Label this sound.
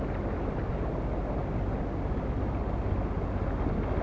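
rumble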